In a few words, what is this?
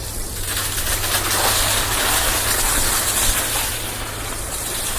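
bicycle tyres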